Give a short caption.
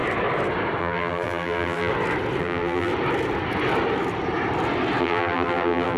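Belgian Air Force F-16 Fighting Falcon's single jet engine running loudly through display manoeuvres overhead.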